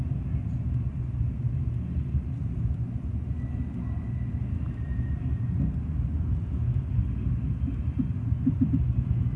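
CN double-stack intermodal container train rolling past, a steady low rumble of its cars on the rails, with a faint thin high tone between about three and five seconds in.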